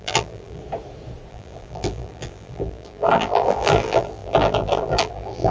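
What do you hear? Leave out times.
Irregular clicks, taps and knocks of tools and small metal parts being handled at a workbench.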